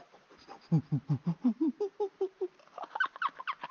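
A man's voice giving a rapid string of short pitched calls, about five a second, rising from low to high pitch toward the end.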